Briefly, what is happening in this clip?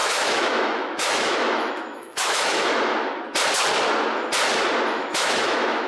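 Springfield XD 9mm pistol firing a string of about seventeen shots, each ringing out in the enclosed range.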